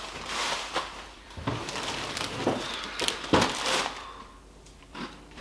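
Plastic crisp packets and shopping wrappers rustling and crinkling as groceries are unpacked, with a few dull knocks of items set down on the counter, the rustling easing off about three and a half seconds in.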